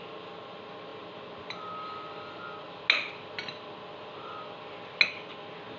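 Metal spoon clinking and scraping against a bowl while scooping food: two sharp clinks about two and a half and four and a half seconds in, with lighter taps between, over a steady background hum.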